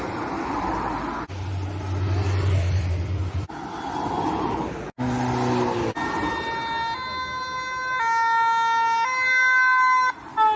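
Vehicles passing on a road, with a steady low tone for a couple of seconds. From about five and a half seconds in, an emergency vehicle's two-tone siren sounds, stepping between two pitches about once a second.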